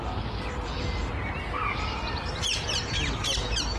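Birds chirping over a steady low outdoor rumble; from about two and a half seconds in, a quick run of high, falling chirps.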